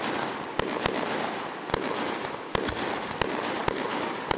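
Fireworks going off: a continuous crackle broken by sharp bangs at irregular intervals, about two or three a second.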